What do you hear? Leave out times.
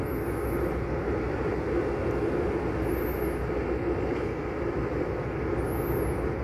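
Steady wash of small waves on a rocky shore, mixed with wind rumble on the microphone.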